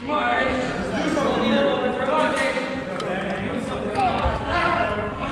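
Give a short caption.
Indistinct voices of coaches and spectators calling out in a gymnasium.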